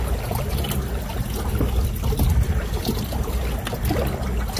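Kayak paddling on calm river water: soft splashes and trickles of water dripping off the paddle blades, over a steady low rumble.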